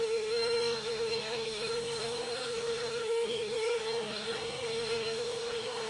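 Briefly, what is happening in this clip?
Bissell Helix upright vacuum cleaner running on carpet, its motor holding one steady humming pitch with a hiss of airflow over it. The loudness swells and dips slightly as it is pushed back and forth.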